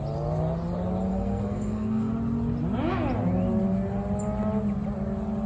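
Motor vehicle engines running on a road, their pitch slowly rising as they accelerate, with a quick rise and fall in pitch about two and a half seconds in.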